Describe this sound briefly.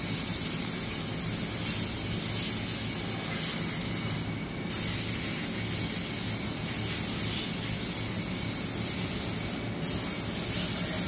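1995 Dainichi F50 CNC lathe running under power: a loud, steady hiss over a low machine hum.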